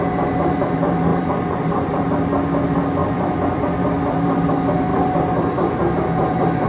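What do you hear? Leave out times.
Haas TL-3B CNC lathe's gear-head spindle running at a steady speed, its 25-inch four-jaw chuck spinning with no workpiece. It makes a steady mechanical whine of several held tones over a light hiss.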